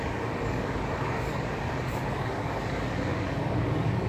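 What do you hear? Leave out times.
Running noise inside a moving Rajdhani Express coach: a steady rumble and hum with a few sharp clicks and knocks from the wheels and fittings.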